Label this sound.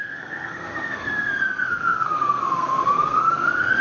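fire truck siren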